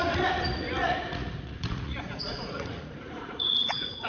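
Volleyball practice in a large gym: voices echoing around the hall, with scattered ball impacts and one sharp smack near the end.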